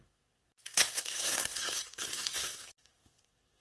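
Crinkling and crackling as a folded disposable face mask is handled and opened out, a dense burst about two seconds long starting about a second in. A short knock comes right at the start.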